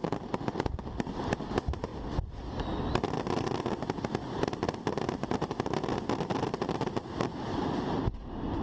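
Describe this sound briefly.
Fireworks fired at close range from the launch site.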